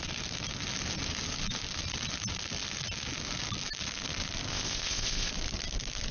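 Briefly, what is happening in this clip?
Twig fire burning.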